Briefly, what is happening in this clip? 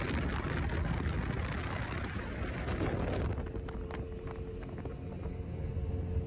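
2000 Mercury 125 hp oil-injected two-stroke outboard running with the boat under way, under a heavy rush of wind on the microphone.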